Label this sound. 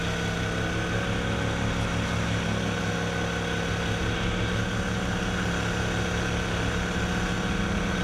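boat motor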